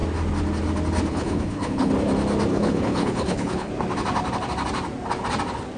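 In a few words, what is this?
paintbrush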